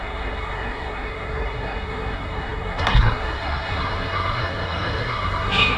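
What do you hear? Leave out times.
Truck-mounted knuckle-boom crane running, its engine and hydraulics making a steady mechanical drone.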